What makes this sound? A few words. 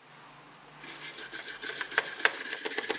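scrub brush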